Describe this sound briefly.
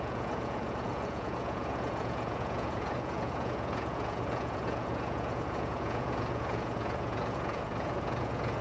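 Diesel engine of a JCB Loadall telescopic handler running steadily with a constant low hum while its boom lifts a heavy load.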